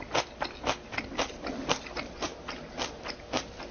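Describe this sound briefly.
Close-miked mukbang eating sounds: chewing and crunching.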